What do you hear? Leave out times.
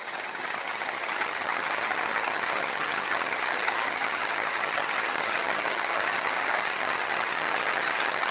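Concert audience applauding.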